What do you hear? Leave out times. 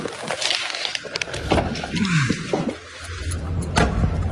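Hammer tacker being swung to drive staples through roofing membrane into timber, a series of sharp snapping strikes in quick runs.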